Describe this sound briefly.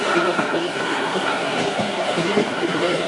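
Tobu 50090-series electric train pulling into a station.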